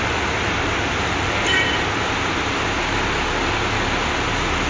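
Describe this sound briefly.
Steady running noise of road rollers' diesel engines as the rollers compact fresh asphalt, with a low hum that shifts slightly now and then.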